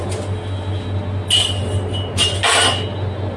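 Two short scuffing handling sounds from the piping bag and hands as piping finishes, the louder one about two and a half seconds in, over a steady low hum.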